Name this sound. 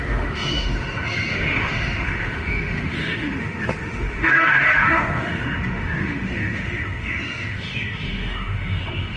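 horn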